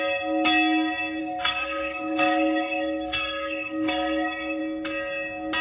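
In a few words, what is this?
church bell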